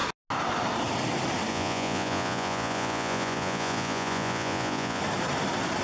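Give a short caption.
Woodland brook rushing over rock ledges and small cascades into pools.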